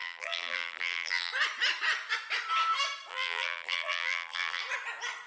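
Pet parrot calling excitedly in a rapid string of short, high calls, several a second, with no pause.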